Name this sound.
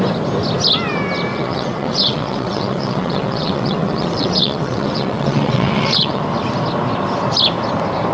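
bird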